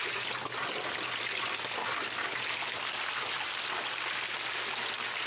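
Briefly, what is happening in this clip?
Battered food deep-frying in a commercial fryer, the hot oil sizzling with a steady hiss.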